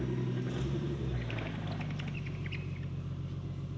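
Nissan S13 drift car's engine idling as it creeps slowly onto a lift, with a steady low note that settles a little lower about a second in.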